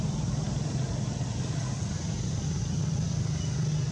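A steady low engine hum, unchanging, with a faint hiss above it.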